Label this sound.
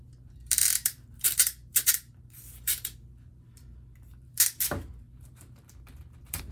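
crimp tool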